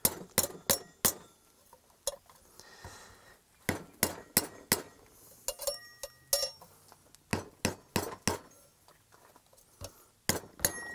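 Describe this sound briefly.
Small hammer tapping on a steel wrench and drift set over a new dust seal, driving the seal into a motorcycle rear wheel hub. It goes in quick runs of light metallic taps with short pauses between runs, and some strikes leave a brief ring.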